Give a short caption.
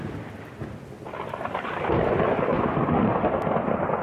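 Thunderstorm.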